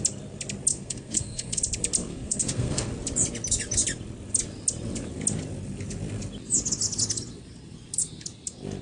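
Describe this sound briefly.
Hummingbirds chirping.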